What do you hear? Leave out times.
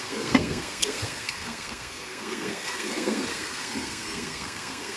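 Storm-surge seawater rushing in and washing across a flooded yard, a steady hiss of moving water.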